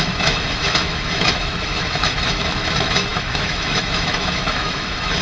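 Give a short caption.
A/C flush solvent being forced under pressure through the disconnected compressor lines.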